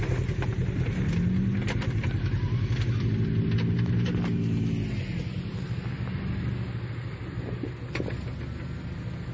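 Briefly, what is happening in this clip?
Off-road vehicle engine running steadily.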